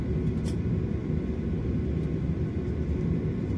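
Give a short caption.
Steady low rumble inside the cabin of a Boeing 737-800 taxiing: its CFM56 engines at idle and the wheels rolling over the apron, with a few short clicks now and then.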